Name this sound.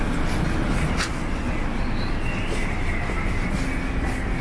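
footsteps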